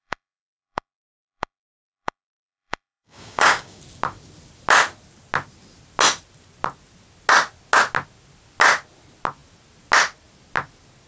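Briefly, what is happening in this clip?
Hand claps into a microphone, a snare backbeat.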